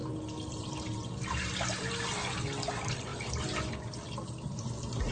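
Water running steadily from a tap into a sink.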